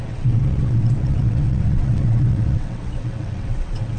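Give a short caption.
Car engine idling, heard from inside the car's cabin.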